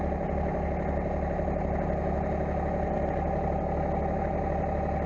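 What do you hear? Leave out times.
Massey Ferguson GC1720 compact tractor's diesel engine running steadily under the front loader as it lifts a round hay bale.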